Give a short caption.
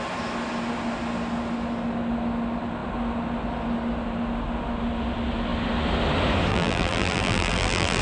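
N700 series Shinkansen train running along the tracks, with a steady low hum.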